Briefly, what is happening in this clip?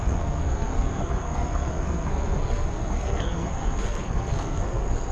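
Water sloshing around a man wading in a shallow, muddy river while he works a cast net.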